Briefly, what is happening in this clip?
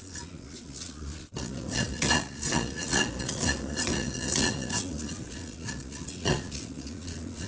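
Shredded dried squid being tossed by hand in a wok as it dry-roasts on low heat: a soft dry rustle with scattered light knocks against the pan.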